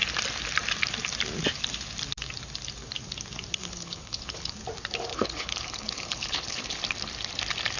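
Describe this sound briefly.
Crumb-coated fish steaks deep-frying in a wok of hot oil.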